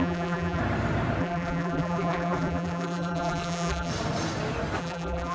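Steady mechanical background rumble with a low hum and a hiss that turns brighter about three seconds in, like passing vehicle noise.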